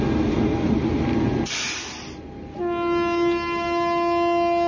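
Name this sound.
train horn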